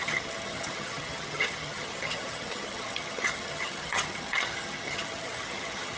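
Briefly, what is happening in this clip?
A steel spoon clinking and scraping against a metal pan while wheat flour roasting in ghee is stirred: about ten faint, irregular clicks.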